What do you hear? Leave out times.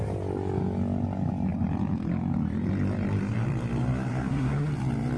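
Honda XR 250 Tornado dirt bikes racing past, their single-cylinder four-stroke engines revving, the pitch rising and falling again and again as the riders work the throttle.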